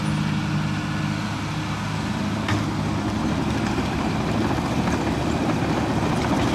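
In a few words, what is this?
bulldozer engine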